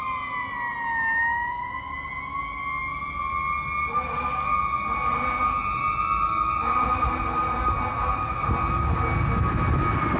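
Fire truck siren sounding a slow wail: the pitch sags about half a second in, slowly climbs back and holds, then starts to fall again near the end. The rumble of the truck's engine and the passing traffic grows louder near the end as the apparatus draws closer.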